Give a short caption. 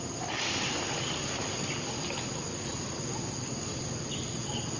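Steady insect chorus of high, continuous buzzing tones, with scattered short chirps.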